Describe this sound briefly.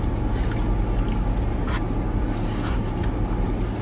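Chewing a mouthful of food with lip smacks, and a few light clicks of the eating, over a steady low hum inside a parked car's cabin.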